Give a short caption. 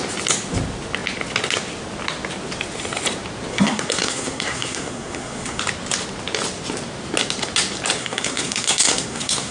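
Origami paper rustling and crinkling as hands fold and shape a partly folded model, in quick, irregular small crackles with a few louder ones.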